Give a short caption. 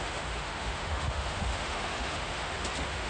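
Steady outdoor wash of wind on the microphone and small waves lapping on the rocks of a seawall.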